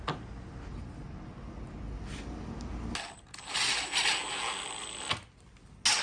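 Cordless impact driver driving a screw into a plywood router jig: a rattling run of about a second and a half a little past the midpoint, then a click and a shorter burst near the end.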